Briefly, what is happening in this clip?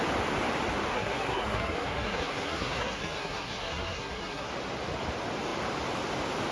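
Ocean surf washing onto a beach.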